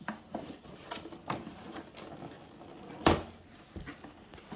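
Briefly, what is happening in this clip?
A cardboard toy box being opened and handled: flaps pulled, cardboard scraping and rustling, and clicks and knocks from the plastic car-carrier toy inside.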